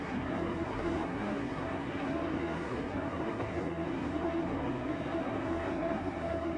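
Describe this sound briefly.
JR E231 series electric commuter train running at a steady speed, heard inside a motor car's passenger cabin. The rumble of wheels on rail carries a steady hum from the drive underneath the car.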